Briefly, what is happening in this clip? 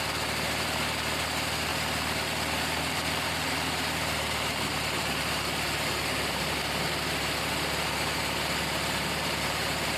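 A Lego V8 vacuum engine running steadily, a constant rushing, whirring mechanical noise with no change in speed as it drives a tread roller that pulls a strip of paper through.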